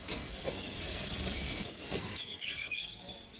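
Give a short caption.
Steel wheels of slowly passing passenger coaches squealing on the rails, a high on-and-off screech, with a low rumble and scattered sharp clicks and clanks from the running gear.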